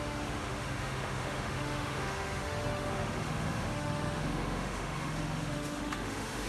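Steady low rumble of road traffic, with engine drones that shift slowly in pitch and swell a little midway.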